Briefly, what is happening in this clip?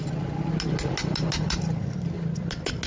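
Sharp metallic clicks and taps in irregular clusters from a flat metal tool striking the slots and core of an electric motor's stator as the old copper windings are pried out.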